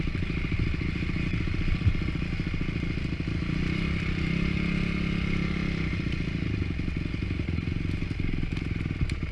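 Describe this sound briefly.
Four-stroke dirt bike engines running and revving unevenly as a bike is worked over rough forest ground, with clattering and scraping.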